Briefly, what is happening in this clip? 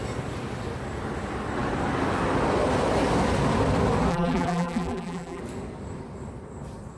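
A motor vehicle passing by.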